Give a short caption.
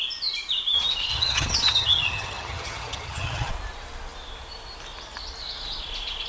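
Small songbirds chirping in repeated quick clusters of short high calls, with a few dull low thumps in between.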